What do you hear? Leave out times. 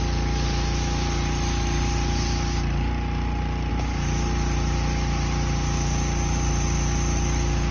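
Pressure washer running, its motor humming steadily under the hiss of the high-pressure spray hitting a stripped lawn-tractor frame.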